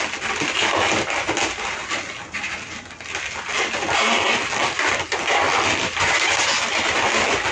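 Latex twisting balloons rubbing and squeaking against each other in the hands, in irregular bursts, as a long 160 modelling balloon is wrapped and tied around the dragonfly's neck.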